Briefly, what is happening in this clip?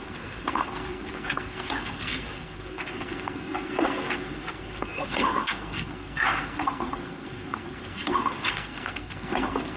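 Tennis rackets hitting the ball back and forth in a rally on a clay court.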